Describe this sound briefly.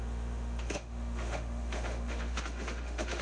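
Mini excavator's diesel engine running steadily while its hydraulic auger drills a pier hole.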